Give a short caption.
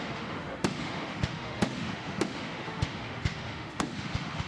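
Aerial fireworks shells bursting in quick succession.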